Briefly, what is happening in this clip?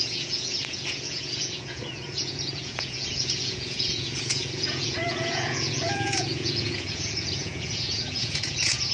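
Birds chirping continuously in a dense, high chatter.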